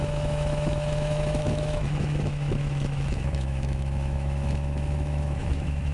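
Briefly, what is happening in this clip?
Kawasaki Z1000SX inline-four engine through aftermarket Toce three-port exhausts, heard from the rider's seat while riding.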